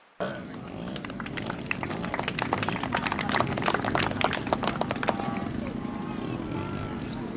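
Outdoor crowd ambience: distant voices over a steady wind-like rush, with a fast, irregular run of sharp clicks through the middle.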